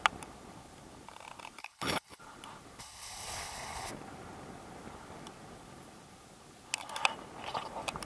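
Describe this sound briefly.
Airflow rushing over the microphone of a camera carried in flight under a paraglider, rising and falling.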